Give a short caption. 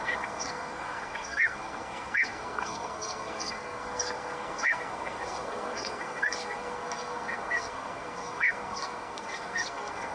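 European bee-eaters calling.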